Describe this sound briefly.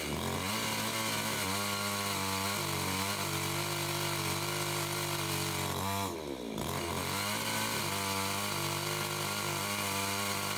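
Zomax ZM5603 two-stroke chainsaw, mounted on a rail chainsaw mill, running at high revs while ripping a plank lengthwise through a log.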